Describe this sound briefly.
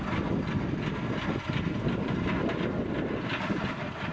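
Steam-hauled train running past, a steady rumble of the locomotive and carriages.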